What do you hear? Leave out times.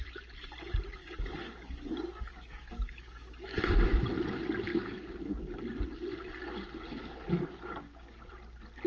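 Splashing, rushing and bubbling heard from underwater as people plunge into the water, with three big entries.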